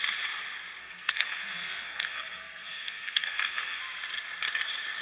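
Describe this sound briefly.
Ice hockey practice in a rink: skate blades scraping and carving the ice.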